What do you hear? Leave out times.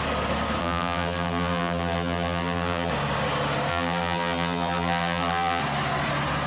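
Engine of a homemade straw-gathering machine built from an old rice harvester, running steadily.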